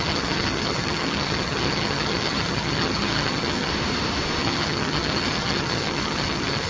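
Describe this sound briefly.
Jungle ambience: an even rushing noise with a constant high-pitched whine over it, unchanging throughout.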